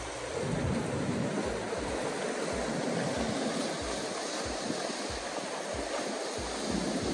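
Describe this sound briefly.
Sea surf breaking and washing over rocks, with wind rumbling on the microphone.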